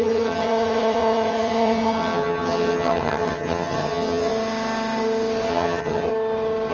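ITC 312 H1 tunnel heading machine digging broken rock: a steady whine from its hydraulic drive, with scraping and clattering of rock under the digging arm, mostly in the middle.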